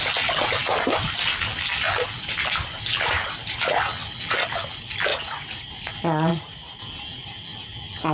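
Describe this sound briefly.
Wading through shallow flood water.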